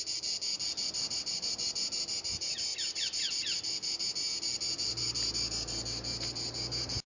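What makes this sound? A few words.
insects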